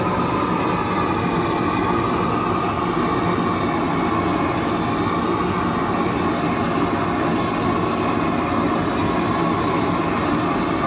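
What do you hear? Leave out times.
A propane roofing torch burning steadily over icy concrete pavers, a constant loud flame rush with no break, its tone wavering slightly.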